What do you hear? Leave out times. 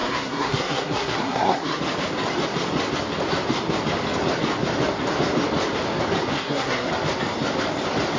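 Fully loaded BOXN open freight wagons rolling past at speed: a steady rumble with the wheels clattering continuously over the rails.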